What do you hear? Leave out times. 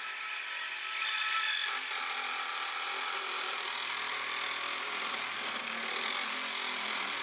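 Cordless reciprocating saw with a bi-metal blade cutting steadily through steel rebar.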